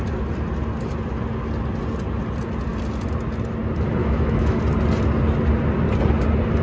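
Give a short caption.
Airbus A319 airliner cabin noise in cruise.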